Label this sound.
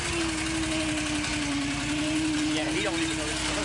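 lawn mower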